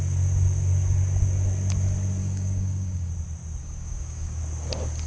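Steady high-pitched chirring of field insects, with a low steady rumble underneath that thins out about halfway through.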